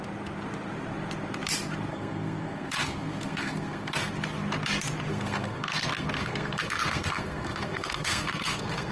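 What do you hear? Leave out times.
Irregular sharp plastic clicks and snaps as a Lenovo ThinkPad T580's keyboard is prised up out of the palmrest and lifted free.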